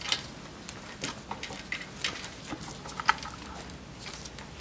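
Scattered light metallic clicks and rattles of an electric bike's roller drive chain being handled and worked onto its sprockets by hand.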